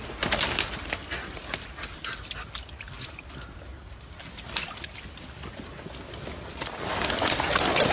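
Footsteps through brush and leaf litter, with twigs snapping and branches scraping past. The steps grow quicker and louder over the last few seconds.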